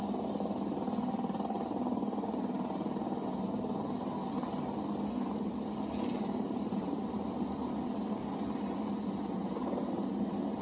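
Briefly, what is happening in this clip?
Helicopter's turbine engine and rotor running as a loud, steady drone with a constant low hum, with no clear break or impact.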